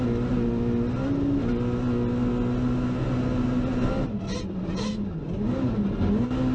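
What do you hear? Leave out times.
Citroën C2 R2 Max rally car's engine, heard from inside the cabin, driven hard: it holds high revs steadily for long stretches with quick steps at gear changes.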